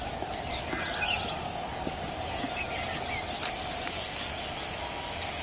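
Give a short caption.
Wild birds chirping and calling without a break, a wavering chatter with scattered higher chirps over it.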